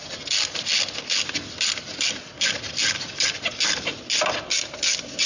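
A hose clamp on a diesel fuel filter's inlet line being loosened with a hand tool, giving a short rasping click with each stroke, about two to three a second.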